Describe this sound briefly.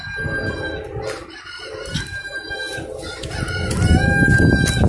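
A rooster crowing several times in long, held calls.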